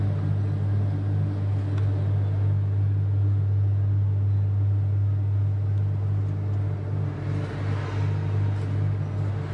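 Wirtgen slipform concrete paver's engine running at a steady speed, a loud, even, low drone. A brief rush of hiss comes near the end.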